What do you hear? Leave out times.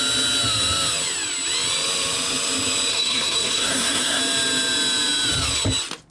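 DeWalt cordless drill running a small bit into the bone of a deer skull in three long runs, its motor whine dipping and rising in pitch as the trigger and load change.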